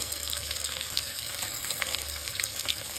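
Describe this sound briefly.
Masala-coated rohu fish pieces sizzling and crackling steadily in hot oil in a wok.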